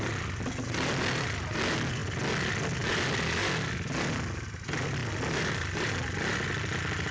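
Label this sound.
scooter engine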